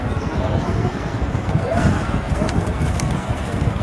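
Racehorse galloping on a dirt track: hoofbeats heard under heavy wind noise on the microphone.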